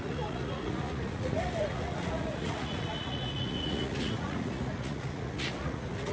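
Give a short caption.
Market street ambience: a steady rumble of traffic with indistinct voices.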